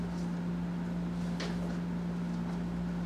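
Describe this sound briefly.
A steady low hum at one unchanging pitch, with a few faint taps now and then.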